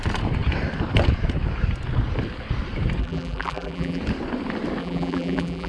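Wind buffeting the microphone of a mountain biker's worn camera during a fast downhill run over rocky ground, with scattered knocks and rattles from the bike.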